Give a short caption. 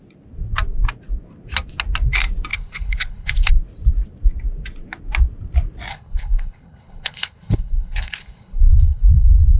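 Sectioned metal poles of a camping cot being unfolded and fitted together: a long run of sharp metallic clicks and clinks as the sections knock and snap into place.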